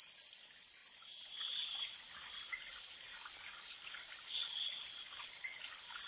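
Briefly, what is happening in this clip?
Night chorus of frogs and insects.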